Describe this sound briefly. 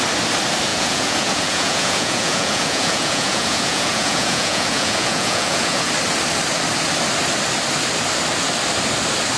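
Turbulent water surging out of a dam outlet into a canal, a steady loud rushing and churning of white water.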